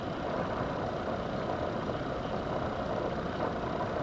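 Steady background noise: an even, constant hiss or hum with no distinct clicks or knocks.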